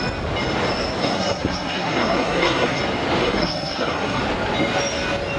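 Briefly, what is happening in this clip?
Excursion train moving, heard from an open passenger car.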